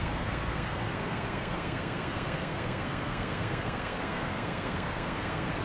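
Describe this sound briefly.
Steady rushing noise of moving river water.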